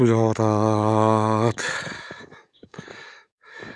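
A man's voice holds one long, steady low vowel for about two seconds, drawing out a word, then fainter breathy noise follows.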